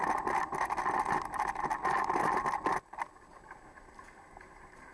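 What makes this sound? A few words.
rain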